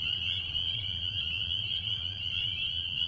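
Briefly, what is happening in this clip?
Chorus of spring peepers: many frogs peeping at once, merging into a continuous high-pitched chorus.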